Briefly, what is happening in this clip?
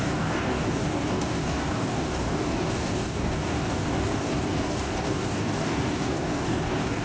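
Steady, loud rumble and hiss of a fishing trawler's engines and deck machinery, unbroken throughout.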